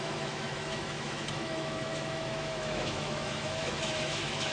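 A tracked demolition excavator running steadily, its engine hum carrying a thin, slightly wavering whine.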